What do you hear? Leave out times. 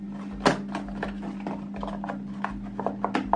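Plastic toiletry bottles, spray cans and cardboard boxes being moved and set down in a bathroom drawer, giving irregular light clicks and knocks. A steady low hum runs underneath.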